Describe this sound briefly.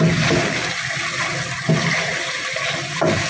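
A spatula stirring catfish pieces in simmering broth in a nonstick pot, with scattered sharp knocks of the spatula against the pot and a steady hiss of bubbling liquid.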